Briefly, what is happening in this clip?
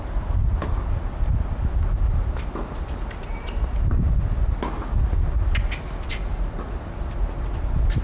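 Doubles tennis rally on a hard court.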